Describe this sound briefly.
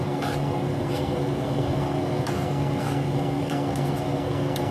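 Ground beef sizzling in a cast-iron skillet as a metal spatula stirs and scrapes it, with frequent sharp clicks over a steady hum.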